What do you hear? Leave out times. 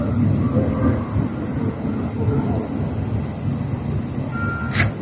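Crickets chirring in a steady, high-pitched drone. A few faint clicks and knocks come through.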